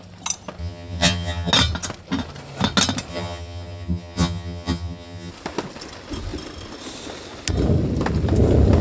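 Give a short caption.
Metal camp cookware and gear clinking and clattering as it is handled.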